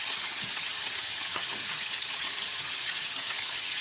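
Ground beef, mushrooms, onions and green peppers sizzling in a hot non-stick frying pan as a spatula stirs them, a steady hiss with scattered light clicks and scrapes from the spatula.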